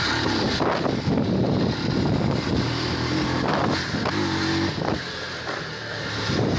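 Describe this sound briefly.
Traffic and engine noise on a ride by motorbike through busy city streets.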